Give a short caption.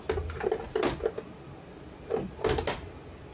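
Metal clicks and clanks from hand tools and brake parts being handled while refitting a 2008 Honda Civic's front brake caliper. They come in irregular clusters.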